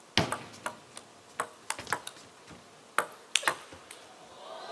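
Table tennis rally: the plastic ball clicks off rackets and table about a dozen times at an uneven, quickening pace. Crowd noise swells near the end as the point is won.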